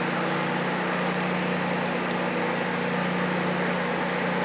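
Portable generator running steadily: a constant low engine hum under an even hiss.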